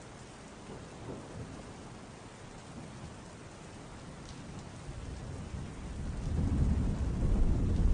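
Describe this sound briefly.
Heavy rain pouring steadily onto surfaces, with thunder rumbling low underneath.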